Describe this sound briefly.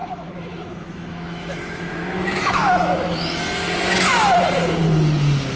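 Ford Focus BTCC touring car's racing engine working through corners.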